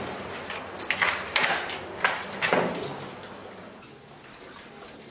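A door being opened and passed through: a handful of sharp knocks and clatters between about one and three seconds in, then a quieter stretch.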